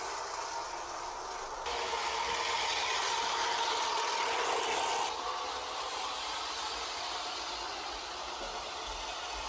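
Sound-equipped Williams O scale P42 model diesel locomotive running on its track: the simulated diesel engine sound from its onboard speaker over the running rumble of its motor and wheels. A louder hissing stretch starts abruptly about one and a half seconds in and cuts off about three and a half seconds later.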